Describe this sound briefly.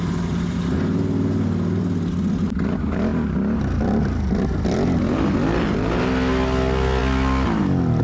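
Can-Am Renegade XMR 1000R ATV's V-twin engine revving hard.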